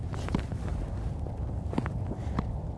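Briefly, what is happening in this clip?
A few sharp knocks of a solid Spec Tennis paddle striking a tennis ball and the ball bouncing on a hard court.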